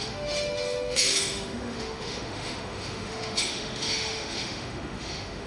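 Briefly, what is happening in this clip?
Light metallic clicks and scrapes from a round-knob (cylindrical) door lock being handled as its cover cap is worked loose.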